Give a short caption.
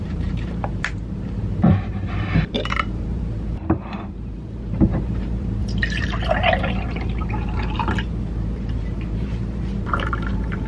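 A few sharp clicks and knocks of dishes and utensils being set down.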